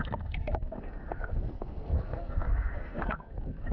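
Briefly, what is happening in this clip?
Pool water splashing and sloshing close to a camera that dips in and out of the water, with a muffled underwater rumble and bubbling while a child swims.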